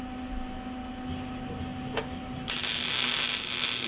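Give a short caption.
Wire-feed (MIG) welder laying two welding beads.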